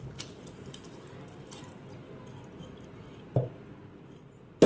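Soaked basmati rice tipped from a bowl into a steel pot of boiling water: a steady watery hiss with a few light clinks, a sharper knock of the bowl against the pot, then a loud thud near the end.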